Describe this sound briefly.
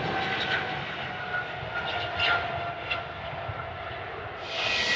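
Jet airliner engines at takeoff power.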